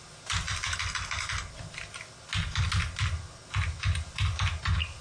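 Typing on a computer keyboard: a quick run of keystrokes about half a second in, then a second, longer run from about two and a half seconds in.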